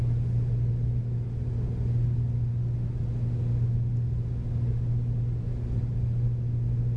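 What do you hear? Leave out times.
Cabin drone of a Cessna 402's two piston engines and propellers, heard from the cockpit in flight on approach. It is a steady low hum that waxes and wanes slightly.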